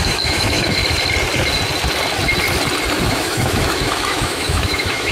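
Mountain bikes riding through tall grass: tyres and brushing grass make a soft rustle with light mechanical clicking, under a steady high-pitched ringing tone and a low rumble of wind on the microphone.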